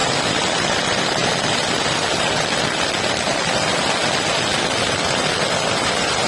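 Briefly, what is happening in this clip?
Rain falling on a tent's flysheet, heard from inside the tent.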